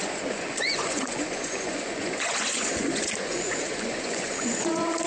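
Shallow river water sloshing and splashing as people and a baby move in it, with one louder splash about halfway through. A short held voice sound near the end.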